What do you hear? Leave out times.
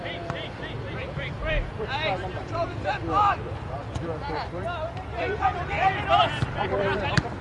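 Voices of players and onlookers calling out and talking around a football pitch, heard at a distance in short scattered shouts, with a steady low hum underneath.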